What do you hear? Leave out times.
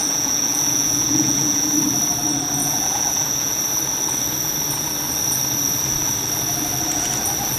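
Steady high-pitched drone of a night insect chorus.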